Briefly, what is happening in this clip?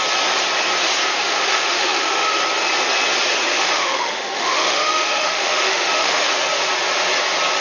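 An electric blower motor running steadily, with a loud rush of air over a steady whine.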